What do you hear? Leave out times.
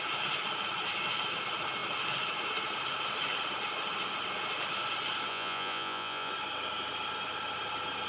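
Manual metal lathe running with a steady whine as a boring bar cuts steel inside a bored hole.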